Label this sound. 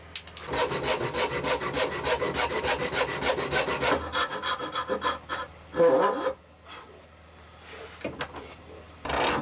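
hand saw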